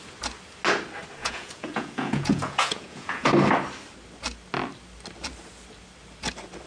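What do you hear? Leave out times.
Scattered clicks, taps and knocks of handling in a small room.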